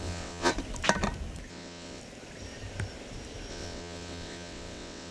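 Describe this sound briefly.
Steady low wind rumble on the microphone.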